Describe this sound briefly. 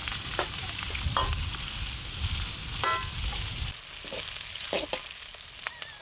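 Vegetables frying in hot oil in a steel wok.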